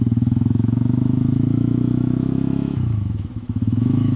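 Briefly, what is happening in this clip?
Motorcycle engine running steadily under way.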